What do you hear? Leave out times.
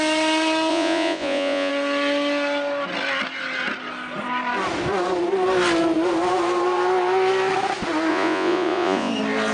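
Racing car engines at full throttle, one car after another, each revving high and dropping in pitch at every upshift as it accelerates up the hill-climb course. The first is an open sports-prototype racing car.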